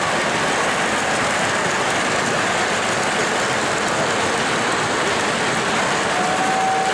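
O-gauge three-rail model trains running on the layout, a steady rolling noise from the wheels on the track. A steady tone sounds for about a second and a half near the end.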